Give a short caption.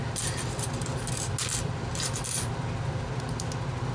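Small plastic Lego pieces clicking and clattering as hands sort through them on a wooden table.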